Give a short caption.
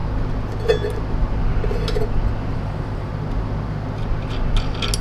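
A few light clicks and small rattles from a vacuum cleaner motor being handled and turned by hand, heard over a steady low hum.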